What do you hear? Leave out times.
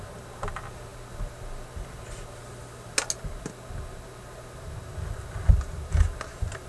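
Hands working on the paper lining of a wooden record-player cabinet: scattered light clicks and taps.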